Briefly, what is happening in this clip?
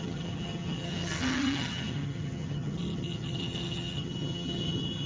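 A long stream of motorcycles riding past at low speed, their engines running together in a steady mix.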